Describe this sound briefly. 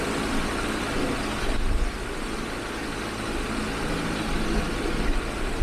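Viking aircraft engine idling on its first start, driving the propeller, with a steady low running note.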